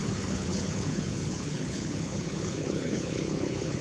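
Steady low background rumble of distant motor vehicles.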